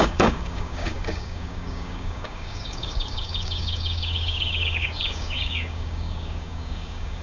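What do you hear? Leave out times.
Small hammer driving 3/4-inch frame nails into a wooden beehive brood frame: a quick run of about a dozen sharp taps, a pause.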